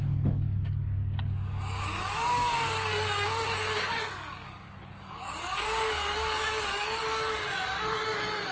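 EGO 18-inch 56-volt battery chainsaw cutting through a log, its electric motor giving a steady whine that wavers in pitch. A little past the middle the sound drops away for about a second, then the motor comes back up and keeps cutting.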